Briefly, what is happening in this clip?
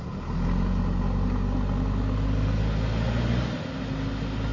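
JCB backhoe loader's diesel engine working under load as the front bucket pushes soil, revving up and easing off several times. A few sharp knocks come through.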